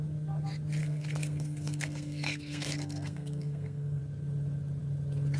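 Handling noise from a cardboard packaging card and leather pouch being turned over in the hands: irregular crinkling and rustling clicks in several short clusters, over a steady low hum.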